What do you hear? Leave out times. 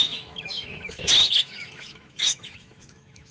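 A flock of budgerigars chirping and chattering.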